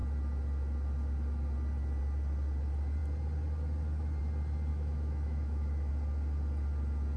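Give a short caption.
Jet airliner engines heard from inside the cabin over the wing: a loud, steady drone with several whining tones during the climb-out.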